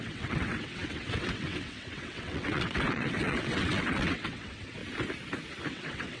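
Hurricane wind and driving rain, gusting in irregular surges, with the strongest gusts about two and a half to four seconds in.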